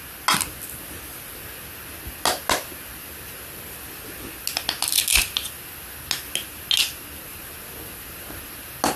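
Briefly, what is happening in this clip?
Toy play-food fruit halves clicking and knocking together as they are handled, with short rasping rips as the hook-and-loop-joined halves are pulled apart.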